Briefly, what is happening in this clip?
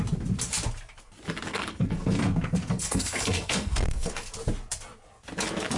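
A dog running on stairs: quick patters of paw thuds and claw clicks on the steps.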